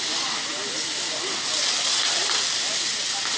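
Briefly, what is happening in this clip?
Water jet from a fire hose spraying onto burning debris, a steady hiss.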